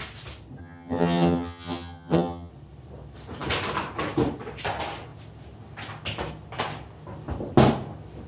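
Irregular knocks and clatters, about a dozen, as of hard objects being handled and set down, the loudest near the end.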